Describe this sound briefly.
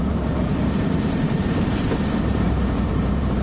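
Interior sound of a 2002 Blue Bird CS transit bus under way: its Cummins ISC straight-six diesel and Allison automatic transmission give a steady low drone over road noise, with a few brief body rattles.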